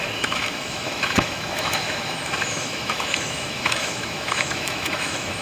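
Footsteps on a dirt forest trail: scattered soft steps and small crunches, with one sharp loud click about a second in.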